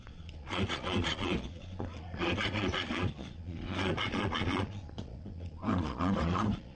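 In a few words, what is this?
file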